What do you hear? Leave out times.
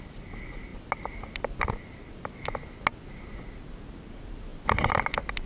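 Footsteps and brush crackling as a person moves through leafy woodland undergrowth.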